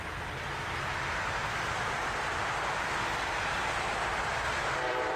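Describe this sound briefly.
Approaching freight train led by GE diesel locomotives: a steady engine drone and rumble growing louder.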